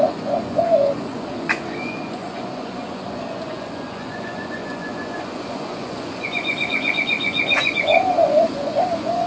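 Wild birds calling: a low, wavering call in short phrases near the start and again through the last few seconds, and a fast, high trill from another bird about six and a half seconds in.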